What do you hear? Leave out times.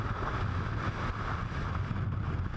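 Jump plane's engine and slipstream noise through the open door.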